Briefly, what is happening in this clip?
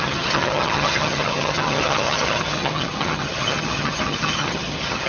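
Narrow-gauge steam train running on the rails, with steady wheel noise and clicking over rail joints.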